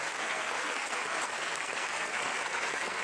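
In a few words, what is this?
audience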